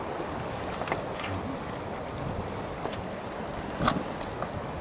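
Steady rush of the Clarence River flowing past a stony bank. A few sharp knocks and clicks stand out, and the loudest comes about four seconds in.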